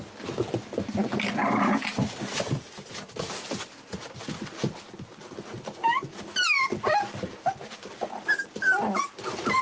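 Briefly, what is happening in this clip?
A litter of young American Bully puppies whimpering and squeaking.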